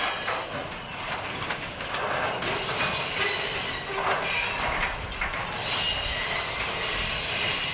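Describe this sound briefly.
Freight train cars, log-loaded bulkhead flatcars and covered hoppers, rolling past with wheels clattering on the rails and a few brief squealing tones.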